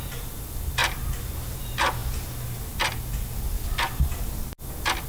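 Clock ticking, one sharp tick each second, over a low steady hum; the sound drops out for an instant about four seconds in.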